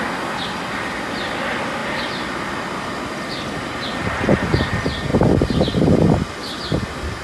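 CRJ700-series regional jet on landing approach, its turbofans making a steady rushing noise. About halfway through comes a louder, irregular rumble lasting about two seconds.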